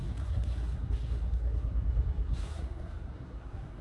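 A low, pulsing rumble like a motor vehicle's engine that fades away about three seconds in.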